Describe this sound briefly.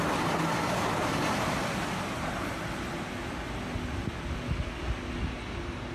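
Sydney Trains double-deck electric train passing along the platform.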